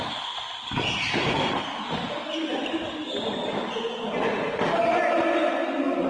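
Badminton rackets striking the shuttlecock in a doubles rally, with sharp hits near the start and about a second in. Players' voices call out, loudest near the end as the point finishes.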